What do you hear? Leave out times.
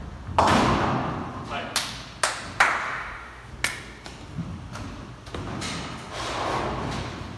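Ten-pin bowling: balls thudding down onto the lane and rolling, and pins crashing, several times over.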